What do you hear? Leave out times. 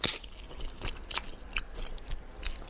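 Close-miked chewing and biting of braised fish, with wet smacks and small crunches throughout.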